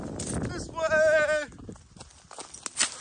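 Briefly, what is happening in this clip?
Dog baying.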